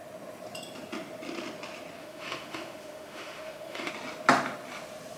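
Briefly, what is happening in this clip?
Eating and food-handling sounds: scattered sharp clicks and short crunches.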